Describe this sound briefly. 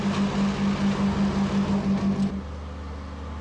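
Heavy engine of track-repair machinery running with a steady, rippling drone, heard in sections that switch abruptly between edits.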